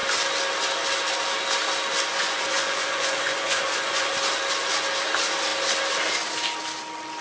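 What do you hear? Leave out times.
A motor-driven shop tool working metal: a steady whine under a dense rasping hiss.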